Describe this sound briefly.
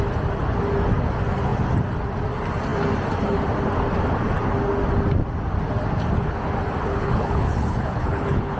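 Busy city road traffic heard from a bicycle riding in it: a steady mix of engine and tyre noise from passing cars and buses.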